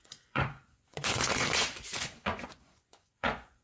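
A deck of cards being shuffled by hand in several short bursts, the longest lasting about a second.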